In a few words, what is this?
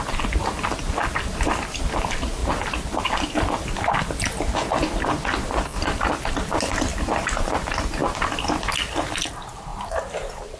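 chewing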